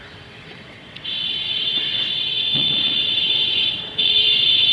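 A steady, shrill whistling tone starts about a second in, breaks off briefly near four seconds, then comes back louder.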